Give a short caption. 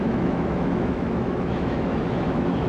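Steady low rumble and hum of the car ferry Ferry Bizan's engines and machinery while berthed, under an even wash of noise, with faint brief high squeals a few times.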